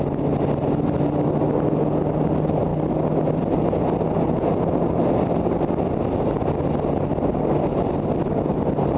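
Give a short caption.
Steady wind noise buffeting the microphone on a moving Yamaha TZR250 two-stroke motorcycle, with the engine's note running faintly and evenly underneath at a constant cruising speed.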